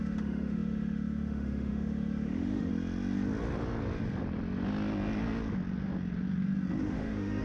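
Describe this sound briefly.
Kawasaki 250cc dirt bike engine being ridden hard, revving up and down through the gears.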